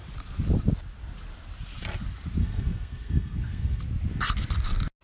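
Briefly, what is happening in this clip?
Wind buffeting the microphone, with a few short scrapes and rattles from the sand scoop.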